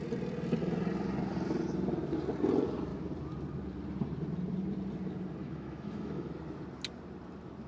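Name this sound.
car engine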